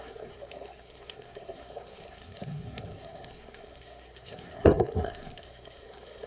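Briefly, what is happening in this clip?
Underwater water noise heard through a camera housing, a steady bubbling hiss.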